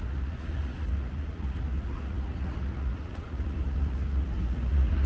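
Outdoor street ambience: a steady low rumble of traffic that grows louder near the end.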